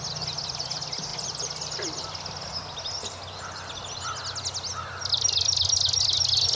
Soundscapes > Nature
Birds in Maple Grove
Tascam DR-60 RodeNTG3
birdsong, nature, field-recording